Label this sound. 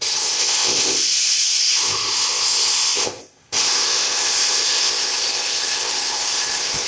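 compressed air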